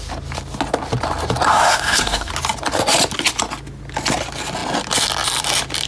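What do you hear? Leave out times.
Foil trading-card pack wrappers crinkling and rustling as they are handled and stacked, with irregular sharp crackles.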